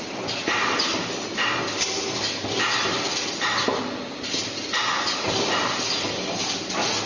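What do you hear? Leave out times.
Automatic wire bending and butt welding machine running.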